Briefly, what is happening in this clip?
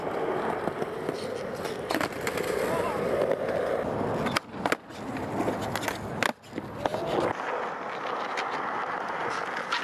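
Skateboard wheels rolling on concrete, with several sharp knocks of the board popping and landing during tricks.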